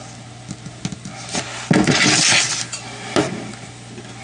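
Metal scissors handled on a cutting mat: a short metallic clatter about one and a half seconds in, then a single sharp click about a second and a half later.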